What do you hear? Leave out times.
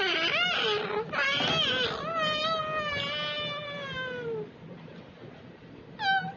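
A cat meowing in a run of drawn-out calls.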